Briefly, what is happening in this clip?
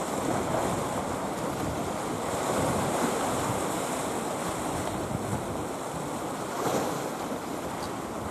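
Sea waves washing on a rocky shore, with wind buffeting the microphone.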